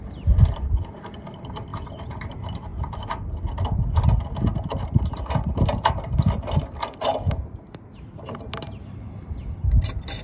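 Irregular small clicks, scrapes and a few light knocks of metal parts being handled as a hot water tank's thermostat is worked loose and unclipped from its spring-metal bracket against the tank.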